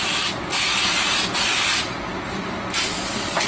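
Aerosol can of Rust-Oleum flat black enamel spray paint hissing in three spray bursts, the middle one longest at over a second, then a short puff near the end.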